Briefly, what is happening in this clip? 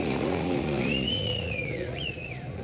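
ATV engines running and revving as a quad churns through a mud pit, with the engine pitch wavering up and down.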